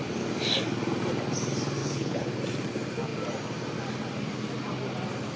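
Indistinct voices in the background over a steady low rumble, with one brief sharp high-pitched sound about half a second in.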